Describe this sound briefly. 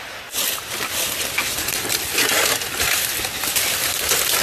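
Dry leaf litter and twigs rustling and crackling as they are handled, with many small sharp snaps.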